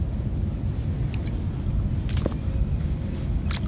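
Wind rumbling on the microphone, a low steady noise, with a few faint clicks.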